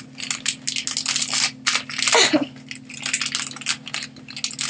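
Hands crinkling and tearing open a small plastic toy pack, a run of sharp crackles and ticks, the loudest about two and a half seconds in, over a faint steady low hum.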